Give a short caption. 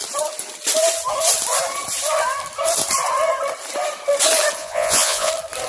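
A pack of hunting hounds baying in many overlapping voices as they run a scent trail.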